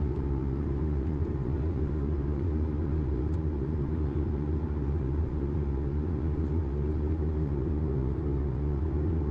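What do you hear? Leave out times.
Steady cabin noise of an Airbus A220 in flight, heard from inside near the wing. It is a low, even drone from its Pratt & Whitney PW1500G geared turbofan engines and the airflow, with a faint steady hum on top.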